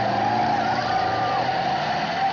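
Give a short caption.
Several demolition-derby cars' engines running and revving, their pitch rising and falling unevenly over a steady din.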